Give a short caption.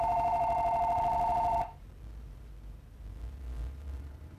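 Telephone ringing.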